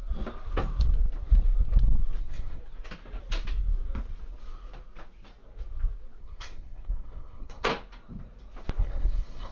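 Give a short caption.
Scattered clicks and knocks of a sailing yacht's cabin doors and cupboard latches, over a low rumble.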